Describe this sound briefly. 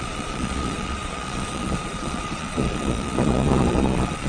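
Steady rumble of wind buffeting the microphone with fire-engine noise beneath it, and a faint steady whine.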